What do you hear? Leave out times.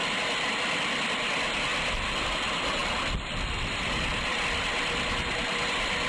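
Edco concrete floor grinders running, their rotating discs grinding a concrete slab. The first machine gives a steady, hissy grinding sound.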